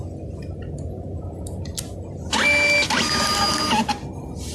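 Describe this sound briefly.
iT4e label printer printing and feeding out labels.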